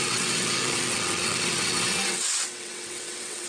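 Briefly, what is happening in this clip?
CNC mill side-roughing a metal block with a long end mill under flood coolant, a deep, narrow cut at 4,000 RPM and 20 inches a minute: a loud, steady cutting noise with a hum of steady tones.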